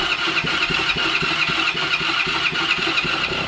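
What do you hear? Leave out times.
Racer 110 moped's small single-cylinder four-stroke engine, rebuilt with a 50 cc cylinder, running.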